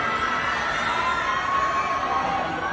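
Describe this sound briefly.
Large crowd of fans screaming and cheering, many high voices overlapping in long held shrieks.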